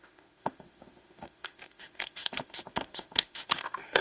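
A foil trading-card booster pack being opened by hand: irregular crinkling with sharp crackles and clicks from the wrapper.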